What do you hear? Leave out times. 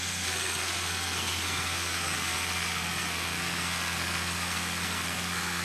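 Farmall 1066 tractor engine running steadily, pulling a rotary mower through grass, with no exhaust pipe fitted.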